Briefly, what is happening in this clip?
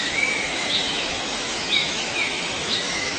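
Birds calling in a forest ambience.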